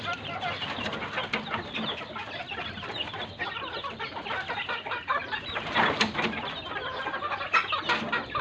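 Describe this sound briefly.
A flock of chickens, hens and young gamefowl, clucking and calling.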